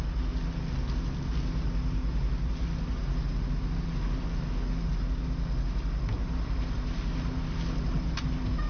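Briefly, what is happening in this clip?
Small motorboat's engine running steadily at a slow cruise, a low hum that holds one pitch, over the noise of water around the hull.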